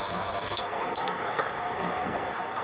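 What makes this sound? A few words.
induction cooktop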